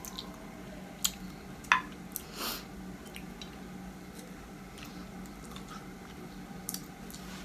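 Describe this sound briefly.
Close-up mouth sounds of a person biting into and chewing small, ripe yellow fruit called baby mango.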